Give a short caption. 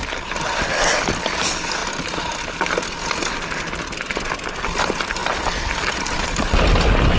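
Mountain bike riding over a rocky dirt trail: tyre noise with frequent clicks and rattles from the bike.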